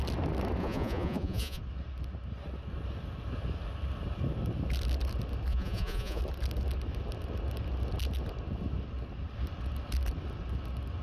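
Wind buffeting the microphone of a camera riding along on a bicycle, a heavy steady rumble, with scattered sharp clicks and rattles as the bike rolls over the road.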